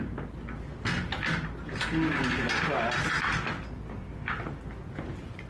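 Knocks, clacks and a stretch of scraping as a screen-printing screen frame is handled and slid into a flatbed screen-printing press, with a last sharp knock near the end.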